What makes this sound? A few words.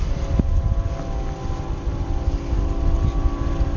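train horn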